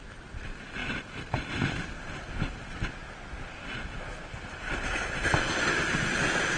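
Stand-up paddle strokes splashing in seawater, a few short splashes, then a longer, louder rush of water from about four and a half seconds in until shortly before the end.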